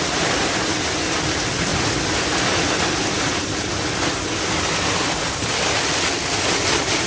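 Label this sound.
storm wind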